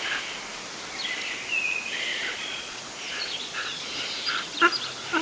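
German Shepherd puppy making short, pitched play growls or yelps while tugging a rope toy, three of them in the last second or so.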